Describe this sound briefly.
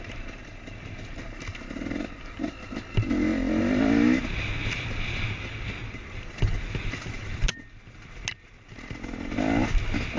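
2016 KTM 250 EXC two-stroke enduro engine revving up and down as the bike is ridden along a dirt trail, its pitch rising and falling with the throttle.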